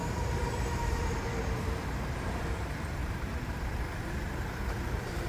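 Toyota SW4's 3.0 turbodiesel engine running at low revs as the SUV creeps forward and manoeuvres: a steady low rumble.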